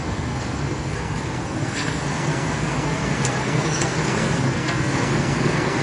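A steady low mechanical hum from an engine or motor running, over street traffic noise, growing slightly louder toward the end.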